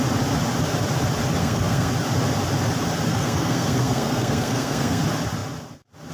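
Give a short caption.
Whitewater of a small stream waterfall rushing over rock ledges, a loud, steady rush of water.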